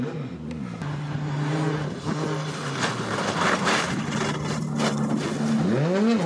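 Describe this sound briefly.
Rally cars passing at speed, engines revving hard through the gears.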